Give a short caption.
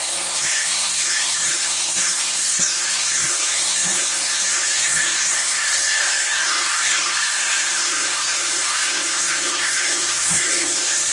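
Electric angle grinder grinding and carving a block of wood without pause: a steady motor whine over the hiss of the disc abrading the wood.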